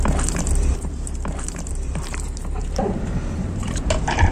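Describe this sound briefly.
Hands kneading damp acorn dough in a steel bowl: repeated soft squishing and slapping strokes.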